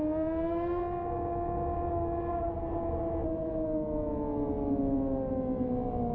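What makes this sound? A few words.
motorcycle engine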